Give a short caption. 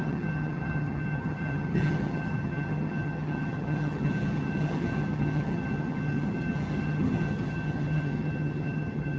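Freight train of autorack cars rolling past a grade crossing: a steady rumble of steel wheels on rail with a few scattered clanks. A steady high ringing tone sounds over it.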